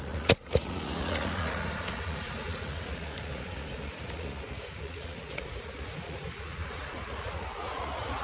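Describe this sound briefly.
Wind rumbling on the microphone and road traffic while a bicycle is ridden beside a busy road, with scattered knocks and rattles from the bike.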